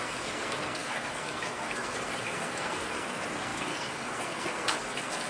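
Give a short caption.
Heavy rain falling steadily, a dense, even hiss of drops.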